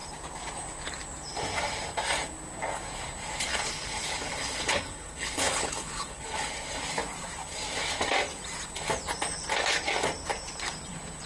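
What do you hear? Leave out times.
Irregular clicks, knocks and scrapes of a drain-inspection camera's push rod being fed along the pipe and handled at the reel, a few sharper knocks standing out, over a faint steady high-pitched whine.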